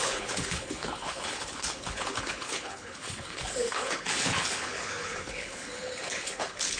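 Foil trading-card packs crinkling and rustling as they are pulled from a cardboard hobby box and handled, with short scrapes and taps of cardboard. Two louder bursts of rustling stand out, about half a second in and around four and a half seconds in.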